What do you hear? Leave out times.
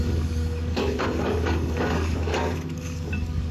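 Hydraulic excavator's diesel engine running steadily.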